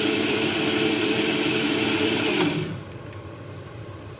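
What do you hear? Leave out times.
Countertop blender running steadily with a constant motor hum, pureeing asparagus and potato soup.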